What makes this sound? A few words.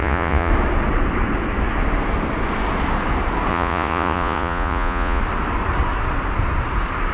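jet engine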